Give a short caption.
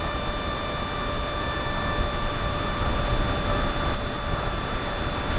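RC model plane's motor and propeller whining steadily in flight, heard from a camera on the plane's nose, with air rushing past.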